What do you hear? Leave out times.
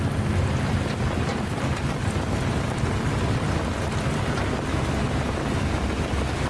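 Hot oil sizzling steadily as small insects deep-fry in a wide wok, a dense rain-like crackle, with a low steady hum underneath.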